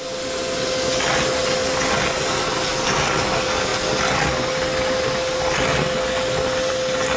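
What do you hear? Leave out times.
Vacuum cleaner coming on and running with a steady whine, sucking soft plastic fishing lures up through a clear plastic tube on its hose. Each lure pulled in gives a short rattle or knock, about a dozen of them.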